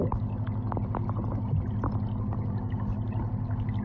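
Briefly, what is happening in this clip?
Underwater pond sound picked up with the microphone under the water: a steady low hum with water noise and scattered faint clicks.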